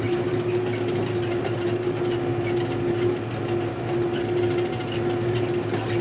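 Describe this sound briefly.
Tractor engine running steadily under load, pulling a Kromexim tine stubble cultivator through dry soil, with the clatter of the tines and steel frame.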